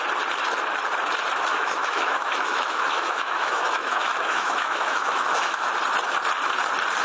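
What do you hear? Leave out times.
A large assembly applauding steadily in a long standing ovation, many hands clapping at once.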